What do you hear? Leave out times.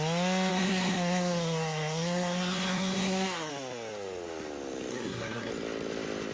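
92 cc G660 two-stroke chainsaw in a chainsaw mill, running at full throttle as it rips lengthwise through a thick cherry slab, its pitch wavering with the load.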